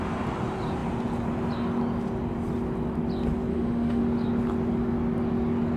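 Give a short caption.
Road traffic at an intersection.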